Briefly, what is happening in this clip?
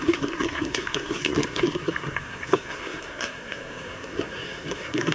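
A small spoon stirring borax and water in a little plastic cup to mix slime activator, making quick light clicks and scrapes against the cup's sides with a faint slosh.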